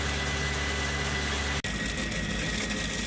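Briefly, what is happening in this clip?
Tractor engine running steadily while driving a tractor-mounted garlic and onion stalk cutter through the garlic rows.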